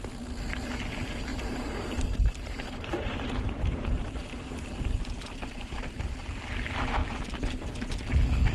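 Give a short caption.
Santa Cruz Megatower enduro mountain bike descending dirt singletrack at speed: tyres hissing and crunching over packed dirt and loose stones, with short rattles and clicks from the bike over bumps.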